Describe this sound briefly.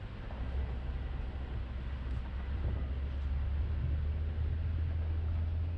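Vehicle driving over a rough dirt track at night: a steady low engine and tyre rumble with road and wind noise.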